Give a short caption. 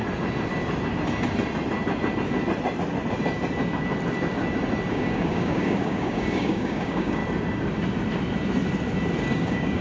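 Train cars rolling past on the rails, a steady loud rumble of wheels on track. A thin, steady high whine runs through it.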